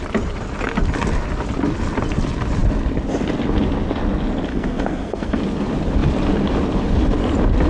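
Mountain bike rolling fast down a gravel trail: tyres crunching over the gravel with a low rumble, wind buffeting the camera microphone, and scattered sharp rattles and clicks from the bike. It gets louder toward the end as the bike picks up speed.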